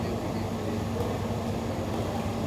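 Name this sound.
badminton racket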